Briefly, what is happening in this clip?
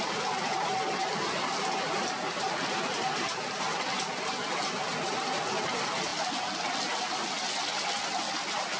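Steady heavy rain and hail falling, a dense patter of fine ticks over a constant hiss, with a faint steady tone underneath.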